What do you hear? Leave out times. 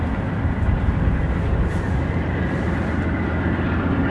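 VIA Rail GE P42DC diesel locomotive approaching slowly at the head of its passenger train.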